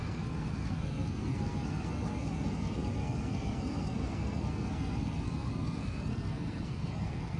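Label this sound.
diesel engine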